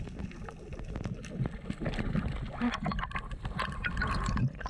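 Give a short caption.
Underwater sound picked up by a camera on a speargun during a dive: water gurgling and sloshing around the housing over a low rumble, with scattered clicks and knocks.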